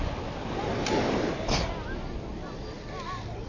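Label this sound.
waves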